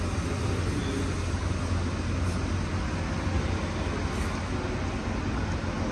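Steady low background rumble of traffic, with a constant low hum underneath and no clear events.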